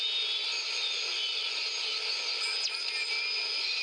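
Shortwave radio audio from an HP 8920A service monitor tuned near 14670 kHz while its knob is turned: a steady hiss of static with faint wavering whistles, and a short falling whistle about two-thirds of the way through.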